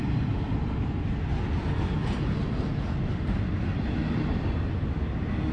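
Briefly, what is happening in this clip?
Freight train cars rolling past close by.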